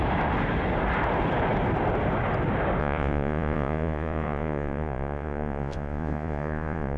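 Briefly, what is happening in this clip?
Boeing 747-400 freighter's four jet engines at takeoff power: a steady roar that swells to its loudest mid-way as the aircraft lifts off and climbs past, with a high whine that slides down in pitch as it goes by.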